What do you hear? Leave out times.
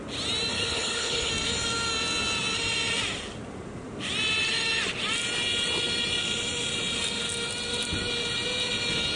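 Toy remote-control excavator's small electric motors and gears whining as it drives its tracks and moves its arm.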